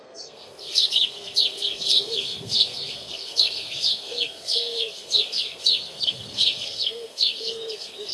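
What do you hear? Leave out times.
A flock of birds chirping and chattering in a dense, continuous chorus.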